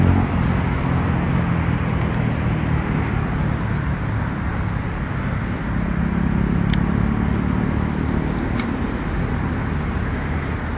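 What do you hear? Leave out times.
Benelli TRK702X's 693 cc twin-cylinder engine idling steadily.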